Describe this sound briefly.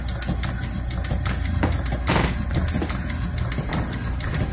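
Half-scale duplex Coles Corliss steam engine running, its valve gear and linkages clicking and clattering in a steady, even rhythm.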